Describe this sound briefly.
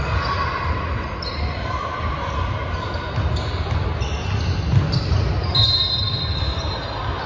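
Basketball bouncing and sneakers squeaking on a hardwood gym floor during play, with repeated thuds and short high squeals echoing in a large hall.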